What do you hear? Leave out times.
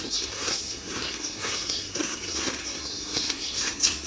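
Close-miked biting and chewing of a crunchy treat: a dense, irregular run of crackly crunches, over a steady low hum.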